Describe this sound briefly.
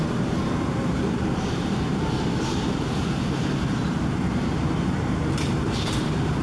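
Steady low rumbling background noise, even in level.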